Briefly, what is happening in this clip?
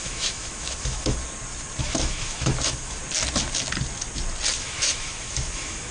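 MoYu Meilong 10x10x10 M puzzle cube being turned one-handed during edge pairing.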